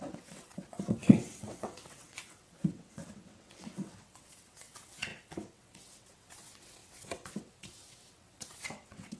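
Oracle cards being dealt from a hand-held deck onto a cloth-covered table: faint, scattered soft slaps and rustles, with one louder knock about a second in.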